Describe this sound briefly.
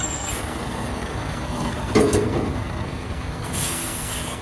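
Rubbish truck at work: its diesel engine running.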